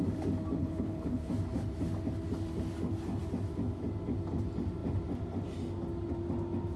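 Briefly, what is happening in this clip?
JR 221 series electric train heard from inside the driver's cab: a steady motor and gear whine that rises slowly in pitch as the train gathers speed, with a running rumble and the wheels clicking over rail joints and points.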